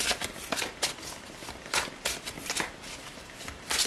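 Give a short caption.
A deck of tarot cards being shuffled in the hands: an irregular run of short card snaps and slaps.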